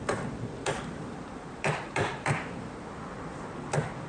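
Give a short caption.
Hammer tacker striking again and again as it staples roofing underlayment onto the wooden roof boards, with hammer blows mixed in: sharp smacks in quick runs and single strikes, with short pauses between.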